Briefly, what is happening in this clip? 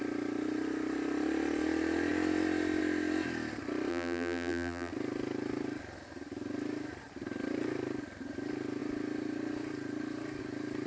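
Yamaha dirt bike engine riding single track, the throttle opening and closing so the revs keep rising and dropping.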